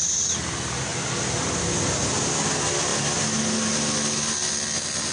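A motor vehicle engine running over a steady hiss, its low hum swelling a little past the middle and easing off near the end.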